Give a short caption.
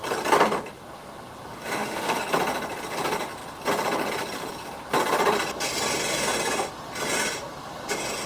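A chisel cutting a hardwood wrench handle spinning on a foot-powered treadle lathe.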